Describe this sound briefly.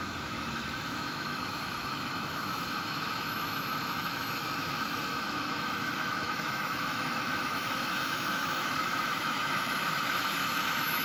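Trauma helicopter (Airbus H135) running on the ground.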